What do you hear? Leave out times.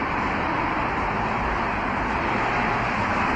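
Street traffic.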